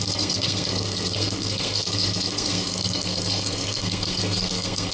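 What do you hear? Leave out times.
Spiced potato, capsicum and onion sabzi sizzling steadily in a kadhai on a low gas flame, the masala cooking down and its water drying off.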